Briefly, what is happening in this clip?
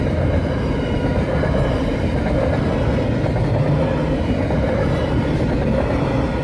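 Container freight train wagons rolling past close by, a loud steady rumble with wheels clattering and squealing on the rails.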